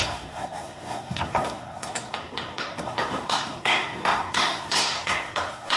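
Sharp wooden clacks from handmade wooden pieces being struck together: a few scattered knocks at first, then a quicker uneven run of about a dozen from the middle to near the end.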